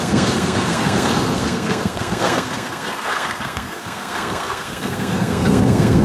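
Wind rushing over the microphone while skiing downhill, mixed with the hiss of skis sliding on snow; it grows louder near the end.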